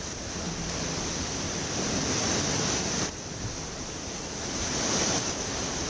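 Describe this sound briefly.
Steady rushing and hissing of water swirling in whirlpools at the surface, with a few sudden jumps in level.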